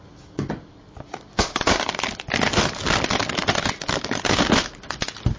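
Crinkling and rustling of packaging as gloved hands handle a cardboard trading-card hanger box: a few light clicks at first, then a dense stretch of crackly crinkling for a few seconds.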